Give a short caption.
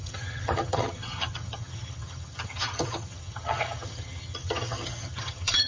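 Light metallic clinks and scrapes of a bent metal bracket plate being fitted over bolt heads.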